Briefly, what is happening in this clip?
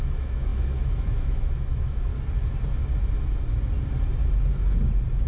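Steady low rumble of a car driving on city streets, heard from inside the cabin: engine and tyre noise.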